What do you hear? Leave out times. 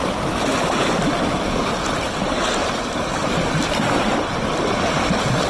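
Small lake waves lapping and splashing against flat sandstone ledges: a steady wash of water.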